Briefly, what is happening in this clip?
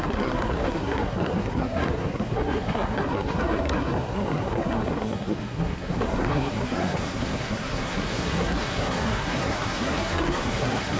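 Wind buffeting the microphone at the open window of a moving passenger train, over the train's rolling noise.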